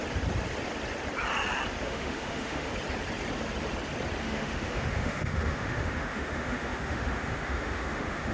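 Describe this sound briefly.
Shallow stream water running and rippling over stones, with wind buffeting the microphone.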